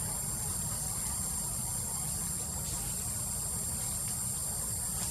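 Steady high-pitched drone of insects, crickets or cicadas, with a low rumble underneath.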